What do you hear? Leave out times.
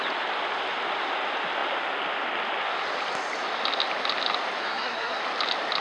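Shallow river water running over a stony bottom: a steady rushing.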